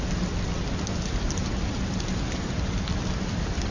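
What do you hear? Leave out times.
Rain ambience: a steady hiss of rain with scattered drop ticks.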